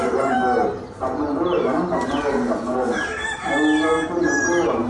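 Domestic chickens clucking and calling, several voices overlapping, with rooster-like crowing among them.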